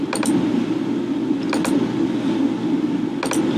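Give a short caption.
Computer mouse clicking.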